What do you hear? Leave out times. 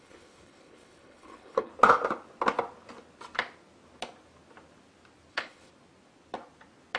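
Hard plastic toy vacuum cleaner being handled and turned over: irregular clicks and knocks of its plastic body and parts.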